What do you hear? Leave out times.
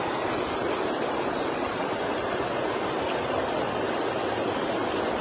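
Steady outdoor rushing noise with no voices.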